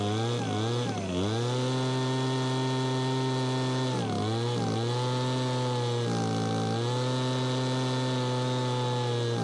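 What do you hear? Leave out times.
Small two-stroke engine of a petrol leaf blower vac running at high revs just after first starting on a primed carburettor.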